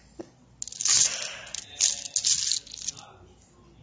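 Buttons clicking and rustling against each other as a hand sifts through a heap of them on knitted fabric, in two short bursts about a second apart.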